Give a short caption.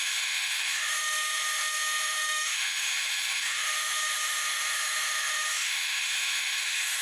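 Milling machine running an end mill through small pieces of metal clamped in a vise.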